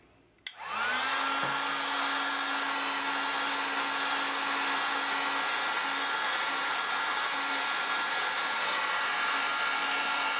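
Electric heat gun switched on with a click a little under half a second in, its fan spinning up with a short rising whine, then blowing steadily with a low hum under the rush of air while shrinking heat-shrink tubing.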